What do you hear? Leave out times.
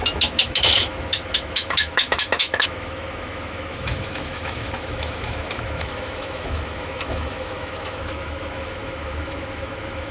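A backsaw cutting cherry wood by hand.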